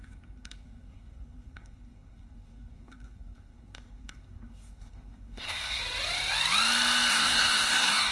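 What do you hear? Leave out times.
Hitachi 12V cordless drill/driver motor run by its trigger.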